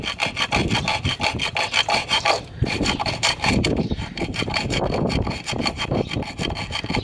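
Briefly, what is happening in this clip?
Hand-held hacksaw blade rasping back and forth in quick strokes, cutting a straight slot into the five-sided Torx security screw head of a Toyota idle air control valve on the throttle body.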